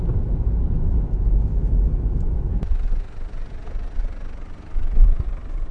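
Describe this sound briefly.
Vehicles driving on a snowy road.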